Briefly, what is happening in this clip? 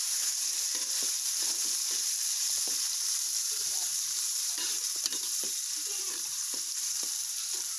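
Chopped tomato, shallot, garlic and chilli sizzling steadily in hot oil in a wok, while a metal spatula stirs them with many quick scrapes and taps against the pan.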